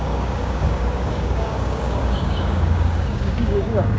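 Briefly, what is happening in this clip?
A motor vehicle engine running with a steady low hum over street traffic noise.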